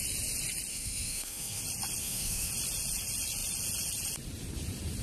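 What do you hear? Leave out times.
Seafood frying in hot oil in a pan over charcoal embers.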